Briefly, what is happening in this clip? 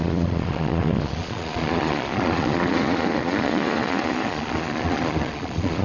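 Steady rush of wind buffeting the microphone of a camera moving down a groomed ski slope, with the scraping hiss of sliding over packed snow underneath.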